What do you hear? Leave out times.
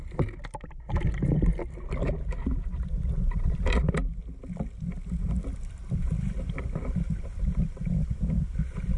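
Water sloshing and splashing around someone moving through a river, mixed with a heavy low rumble and scattered knocks and rustles.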